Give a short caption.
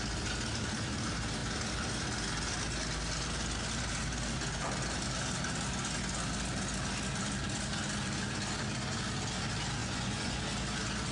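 1967 Chevrolet Chevelle SS's V8 engine idling steadily, a low, even rumble that holds without revving.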